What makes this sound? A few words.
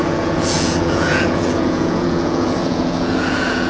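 vehicle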